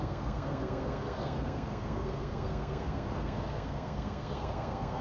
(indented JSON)
{
  "title": "Berlin Bürknerstr., backyard window - mayday evening, sound of nearby demonstration",
  "date": "2009-05-01 20:00:00",
  "description": "01.05.2009 20:00",
  "latitude": "52.49",
  "longitude": "13.42",
  "altitude": "45",
  "timezone": "Europe/Berlin"
}